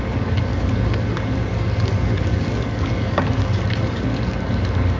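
Hot oil sizzling and bubbling around a starch-coated, scale-on white amadai (tilefish) fillet deep-frying in a small skillet, with scattered sharp crackles.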